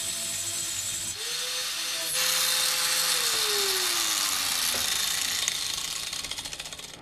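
Abrasive cutoff wheel on an angle grinder cutting through a metal exhaust pipe bend: a harsh, steady grinding hiss, with the motor's whine falling in pitch about halfway through as it bogs under load. The cutting noise fades out near the end.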